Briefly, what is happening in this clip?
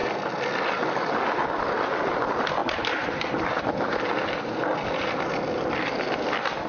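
Skateboard wheels rolling over concrete and paving: a steady rolling noise, with occasional short clacks and knocks from the board.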